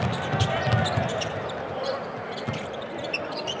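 Basketball being dribbled on a hardwood court, with short high sneaker squeaks, over a steady arena crowd murmur.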